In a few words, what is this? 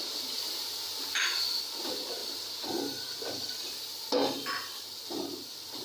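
stirring pot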